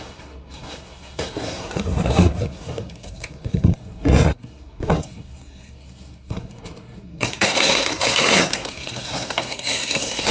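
Plastic grocery packaging crinkling and rustling as packets are handled, with a few sharp knocks about halfway through, then denser crinkling near the end.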